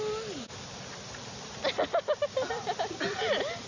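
Young women's voices: a brief held vocal note, then, about two seconds in, a quick burst of laughter and high-pitched squeals. The steady rush of a waterfall sits underneath.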